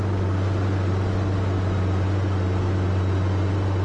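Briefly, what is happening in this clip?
TYM 474 compact tractor's diesel engine running steadily at a constant speed while the front-loader bucket works against stumps and frozen ground.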